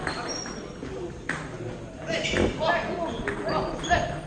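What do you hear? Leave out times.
Table tennis ball clicking off rackets and the table in a rally.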